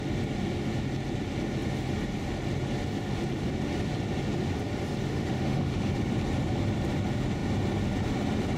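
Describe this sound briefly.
Steady road noise of a car driving on a snow-covered highway, heard from inside the cabin: tyre and engine rumble.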